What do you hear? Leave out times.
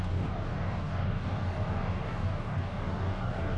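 Inside the cabin of the SFO AirTrain, a rubber-tyred automated people mover, running along its guideway: a steady low rumble from the tyres and drive.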